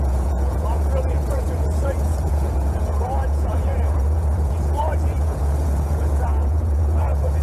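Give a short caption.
Ford Model A's four-cylinder engine running steadily under way, heard from inside the cab as a constant low hum.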